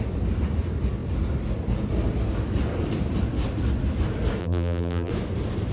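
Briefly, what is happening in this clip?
A freight train of garbage container cars rolls past, its wheels rumbling steadily on the rails and clicking over the rail joints.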